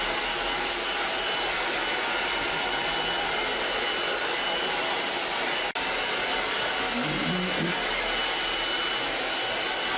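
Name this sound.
hair dryer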